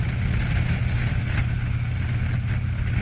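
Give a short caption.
Cruiser motorcycle engine running steadily at cruising speed, with a constant low drone and rushing wind and road noise over it.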